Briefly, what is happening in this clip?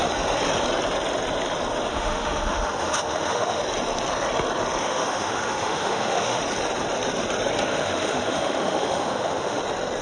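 Small RC crawler truck driving over rocky dirt: its electric motor and drivetrain running steadily, with the tyres rolling and rattling over gravel and a few light knocks.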